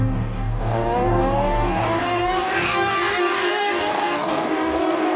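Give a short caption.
Sport motorcycle engine revving hard.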